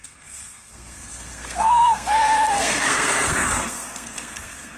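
Three-wheel-drive electric trike with hub motors passing close by on snow-covered ice: its tyres hiss over the snow, swelling about two seconds in and fading after about four. Two short high whines sound close together near the start of the swell.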